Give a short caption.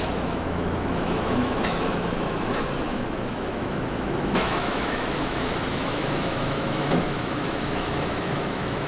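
Machinery running steadily.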